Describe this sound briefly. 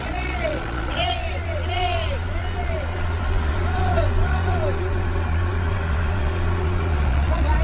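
A medium-size bus's diesel engine working hard as it pulls the bus off the soft roadside edge and back onto the road.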